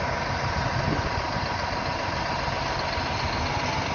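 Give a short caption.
Heavy diesel engine of a concrete mixer truck idling steadily, a continuous low engine noise with no breaks.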